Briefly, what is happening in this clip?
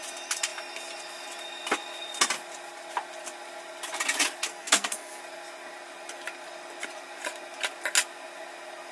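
Cooked crab shells being cracked and pulled apart by hand, with clicks of a knife and shell pieces on the counter.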